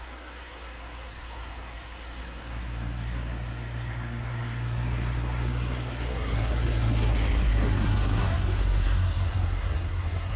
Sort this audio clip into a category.
Soundscapes > Nature